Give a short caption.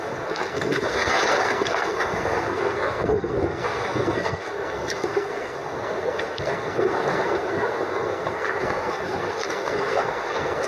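Sea kayak being paddled: water splashing and rushing along the hull.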